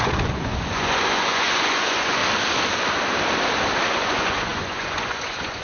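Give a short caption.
Quarry rock blast with explosives.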